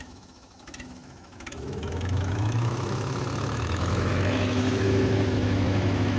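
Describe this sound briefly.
Tractor diesel engine running as a tractor-mounted front loader works, loading earth into a trolley.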